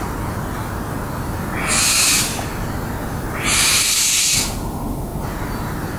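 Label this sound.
owl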